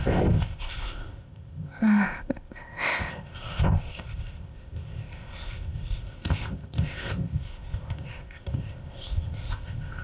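Pages of a hardcover book being turned one after another: paper rustling and sliding, with several sharper flicks as pages fall over.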